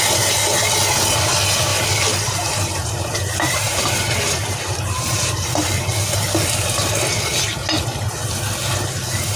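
Onion-and-spice masala sizzling in hot oil while a spoon stirs it around the pan, at the bhuna stage of frying the masala. Three sharp knocks of the spoon against the pan come about two seconds apart, in the middle of the stretch.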